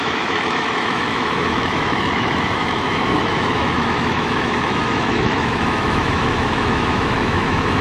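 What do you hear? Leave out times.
Fire department ladder truck's diesel engine running steadily close by.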